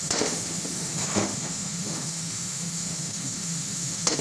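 Chopped onions sizzling in oil in a steel wok over a gas burner, with a steady low hum underneath. A metal utensil scrapes and knocks against the wok a few times, twice close together near the end.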